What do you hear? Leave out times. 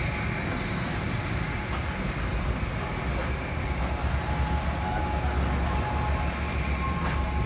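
Covered hopper cars rolling slowly along the track: a steady low rumble of steel wheels on rail.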